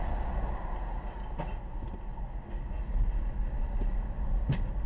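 Road and engine noise heard inside a moving car's cabin: a steady low rumble, with a sharp knock about one and a half seconds in and a louder one near the end.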